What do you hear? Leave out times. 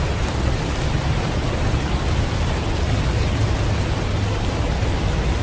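Heavy rain falling steadily: a constant even hiss with a low rumble underneath, no single drops or thunder standing out.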